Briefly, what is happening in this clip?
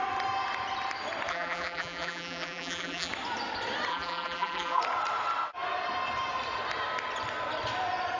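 Sound of an indoor basketball game: the ball bouncing on the court amid continuous crowd noise and voices in the hall.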